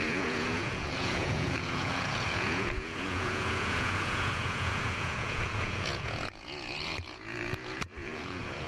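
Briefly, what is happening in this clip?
Motocross bike engine heard from the rider's own helmet, revving up and down with the throttle through corners and straights.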